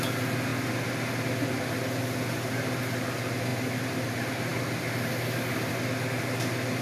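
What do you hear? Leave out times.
A steady machine hum, like a motor or fan running.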